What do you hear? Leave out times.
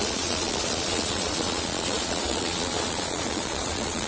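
Irrigation water gushing from a diesel-driven 6-inch pump's outlet pipe and churning down a channel.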